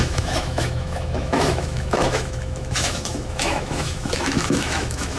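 Cardboard shoeboxes and packaging being handled: a few sharp knocks and some rustling over a low room hum.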